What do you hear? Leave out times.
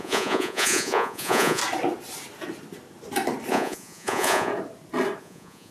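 Cardboard box being opened and its packaging handled.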